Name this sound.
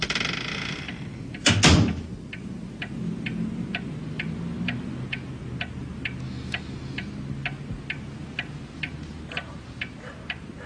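ticking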